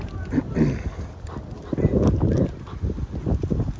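Wind buffeting the microphone with a low rumble, over a large dog panting on the leash.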